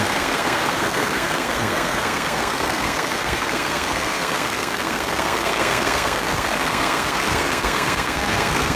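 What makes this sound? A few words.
rain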